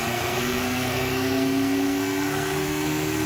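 Zotye Z300's engine running on a chassis dyno, its revs climbing slowly and steadily under load.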